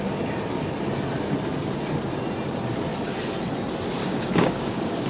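Mitsubishi L200 pickup running steadily as it drives through deep snow, with a single knock about four and a half seconds in.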